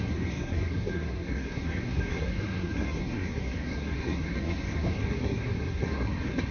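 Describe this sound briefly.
Freight train of covered hopper cars rolling past: a steady rumble and rattle of wheels on rail.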